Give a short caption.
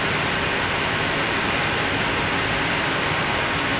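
Steady hiss and hum of running lab equipment, even throughout, with a faint steady high whine.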